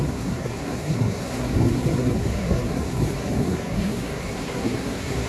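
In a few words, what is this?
thunderstorm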